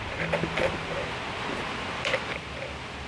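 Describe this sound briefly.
Metal oil-filter adapter parts and fittings clinking and knocking against each other and the work table as they are handled: a series of separate sharp clinks.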